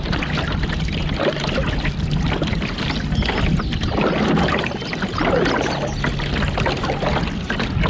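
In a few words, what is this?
canoe paddle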